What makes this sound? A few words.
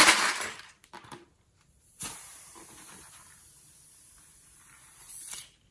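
sequins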